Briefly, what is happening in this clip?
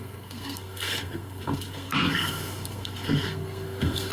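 Occasional metal knocks and light clinks from large steel C-clamps being handled and shifted on a leaf spring pack.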